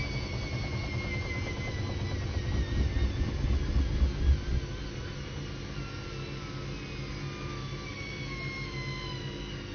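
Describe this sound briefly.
Hoover 10 kg front-loading washing machine spinning down from an unbalanced 1500 rpm spin: the motor's whine falls steadily in pitch over the drum's rumble.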